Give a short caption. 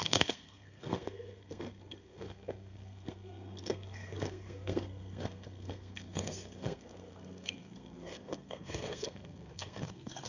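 Close-miked eating sounds: chewing, with bites into crisp kerupuk crackers crunching sharply in clusters.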